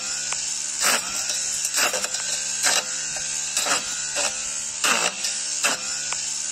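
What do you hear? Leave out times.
Battery-operated two-in-one sugarcane harvester and brush cutter running with a faint, steady electric buzz.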